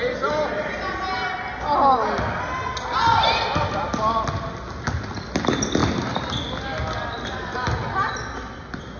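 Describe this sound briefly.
A basketball bouncing on a hardwood gym floor as players dribble up the court. Voices of players and spectators call out over it, echoing in the gym.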